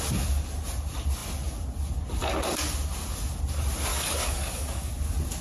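Trash being gathered by hand: a few short rustling and scraping handling noises, the loudest about two seconds in and a weaker one about three and a half seconds in.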